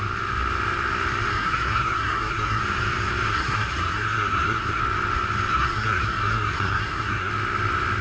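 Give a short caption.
Small motorbike engine running steadily at cruising speed, with a constant high-pitched whine, heard from a camera mounted on the bike amid heavy wind rumble.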